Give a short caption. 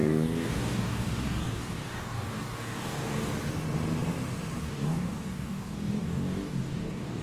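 Road traffic.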